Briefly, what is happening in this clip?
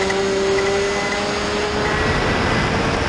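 Rotax Junior 125 cc two-stroke kart engine running under full throttle out of a slow corner.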